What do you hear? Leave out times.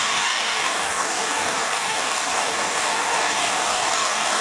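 Band sawmill running, its blade cutting through a hard acacia log with a steady, hissing noise.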